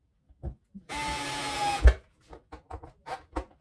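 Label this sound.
cordless screwdriver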